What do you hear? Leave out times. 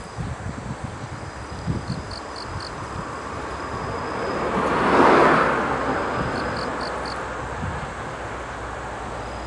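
Outdoor trackside ambience: road vehicles pass one at a time, each swelling up and fading away, while insects chirp in short groups of high ticks.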